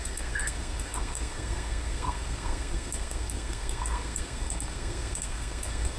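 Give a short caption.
Many quick, light, irregular clicks of a computer mouse over a low steady hum.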